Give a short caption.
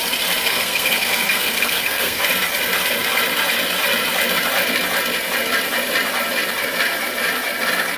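Gouge cutting the outside of a large wooden vessel spinning on a lathe: a steady, rough shearing of wood shavings. It breaks off briefly several times as the tool comes off the wood.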